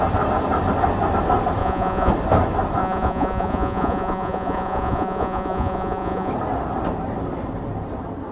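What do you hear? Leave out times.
Hankai Tramway Type 351 tram with nose-suspended traction motors running, heard from on board.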